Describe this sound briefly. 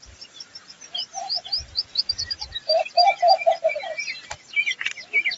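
Birds chirping with quick, high calls and trills.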